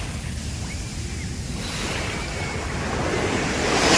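Beach ambience: surf with a steady low rumble of wind on the microphone. A louder rushing swell comes near the end.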